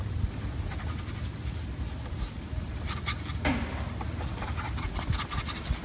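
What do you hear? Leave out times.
Paintbrush strokes on a painting panel: short, scratchy brushing and dabbing in irregular clusters, over a steady low rumble.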